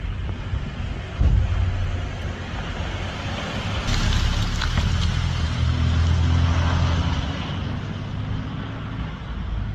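Cupra Ateca's 2.0 TSI turbocharged four-cylinder engine and exhaust as the SUV drives past on the street, the engine note swelling through the middle and then easing off. A sharp thump about a second in.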